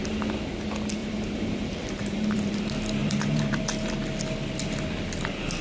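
Cat eating raw chicken from a plate, chewing and licking in scattered small clicks, over a low steady hum.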